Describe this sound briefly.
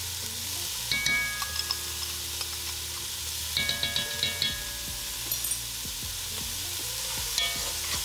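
Diced yellow onion and garlic sizzling in hot olive oil in a pot, stirred steadily, with a utensil clicking against the pot now and then.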